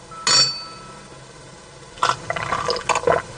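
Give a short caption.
Wet mouth sounds of eating.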